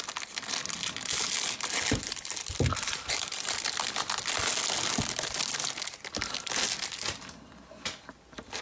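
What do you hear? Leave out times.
Plastic wrapping crinkling and tearing as a 3x3x15 puzzle cube is unwrapped by hand.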